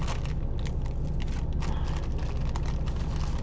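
Wax paper crinkling and crackling in the hands as it is worked loose from a freshly made sealing-wax seal: many small irregular crackles over a steady low hum.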